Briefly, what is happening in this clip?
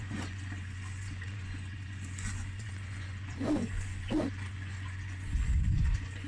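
Plastic frame of a hang-on net breeder box clicking and knocking against the aquarium rim and glass as it is hung in the tank, a handful of sharp knocks spread through.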